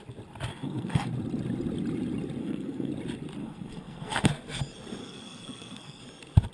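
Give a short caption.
A scuba diver's regulator breathing underwater.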